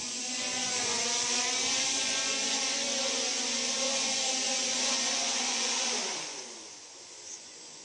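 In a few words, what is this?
quadcopter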